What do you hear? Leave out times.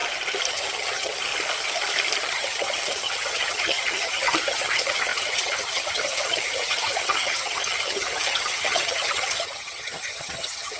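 Small stream running and trickling, a steady wash of water.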